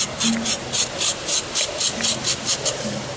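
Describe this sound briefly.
Paintbrush strokes dabbing black paint onto a rough clay surface.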